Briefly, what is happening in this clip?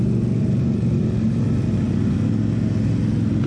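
ATV engine running at fairly steady revs under load, loud and constant throughout.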